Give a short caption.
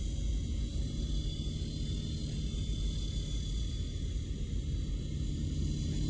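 Esky Big Lama coaxial electric RC helicopter in flight: its two stacked rotors and motors give a steady whirring hum with a high whine over it.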